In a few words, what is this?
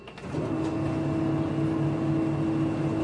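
copier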